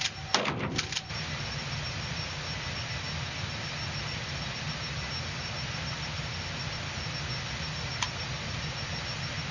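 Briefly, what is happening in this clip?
Shotgun firing at an indoor range.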